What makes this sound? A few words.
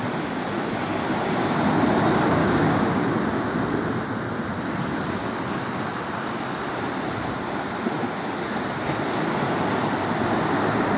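ocean waves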